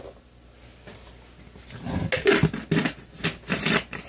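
A quick, irregular run of sharp clicks and rattles from something being handled close by, starting about halfway through after a near-quiet first half.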